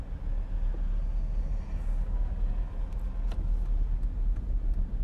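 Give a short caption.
Inside an open-top Toyota MR-S on the move: a steady low rumble of wind and road noise, with the car's mid-mounted 1ZZ-FE four-cylinder engine running beneath it. The engine runs smoothly, without a harsh edge, which the driver credits to the molybdenum oil additive.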